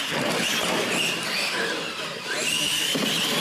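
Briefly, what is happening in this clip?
Retro-style electric R/C monster trucks racing. Their motors and gears whine, rising and falling in pitch with the throttle, with scattered knocks as the wheels hit the track and ramps.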